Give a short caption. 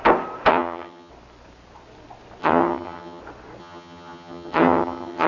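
Hammer blows on wooden boards.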